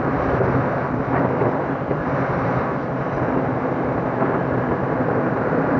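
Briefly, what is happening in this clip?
Hyundai crawler excavator's diesel engine running steadily as the machine works, swinging its arm and dragging its bucket through loose soil, with a few short knocks.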